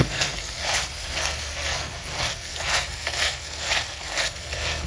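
Beans frying in lard in a skillet, sizzling, while a wire masher presses into them in rhythmic strokes about twice a second, with one sharp knock against the pan just after the start.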